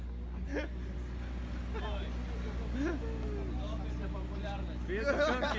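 Scattered voices and outdoor crowd chatter, thickening about five seconds in, over a steady low motor hum.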